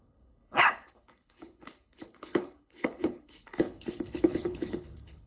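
A small dog rummaging in a bucket of toys: a loud knock about a second in, then a run of short knocks and clatters as the toys and a wire wand toy rattle against the bucket. Toward the end the knocks come quickly and ring with a hollow note.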